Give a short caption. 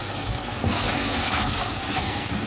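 Flour and butter roux sizzling in a pan while a silicone spatula stirs and scrapes through it: the flour is cooking in the fat and soaking it up, the first stage of a béchamel.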